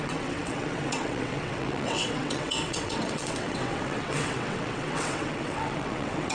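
Metal ladle clinking and scraping against the inside of an aluminium pressure cooker as boiled mutton pieces are scooped out. There are a few sharp clinks scattered through, two of them close together near the end.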